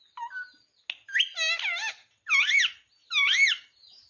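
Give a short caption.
Pet parrot calling: a string of loud, curving squawks.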